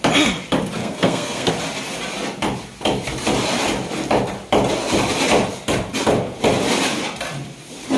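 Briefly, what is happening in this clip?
Plastering trowels knocking and scraping against mortar pans and a concrete-block wall as several workers render it with cement plaster.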